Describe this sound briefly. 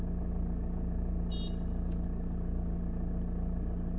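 Car engine idling steadily, a constant low hum heard from inside the cabin while the car waits at a red light.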